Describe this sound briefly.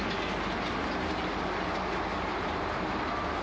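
Glass bottle crushing machine running steadily, breaking bottles into fragments with a continuous, dense rattle.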